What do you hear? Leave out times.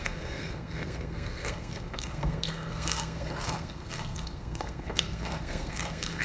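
A person chewing crunchy fried catfish nuggets with soft, irregular crunches and mouth noises, quiet overall.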